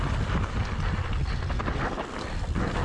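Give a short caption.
Loud wind buffeting the microphone of a camera riding a mountain bike downhill at speed, over a steady low rumble with irregular rattles and knocks as the tyres run over a rocky trail.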